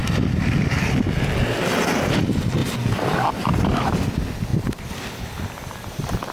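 Alpine race snowboards carving across packed snow, a hiss and scrape that swells as riders pass, strongest about one and a half and three seconds in. Wind buffets the microphone throughout with a low, gusty rumble.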